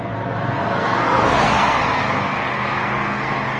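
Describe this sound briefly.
A 5.9-litre (360) V8 car engine running and revving.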